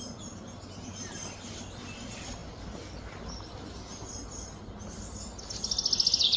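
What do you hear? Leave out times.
Birds chirping and calling.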